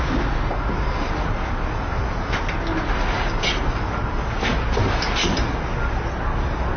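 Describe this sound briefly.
A puppy whining in short calls.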